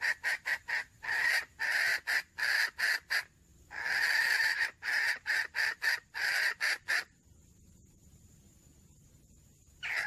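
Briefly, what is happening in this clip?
Red junglefowl hen calling.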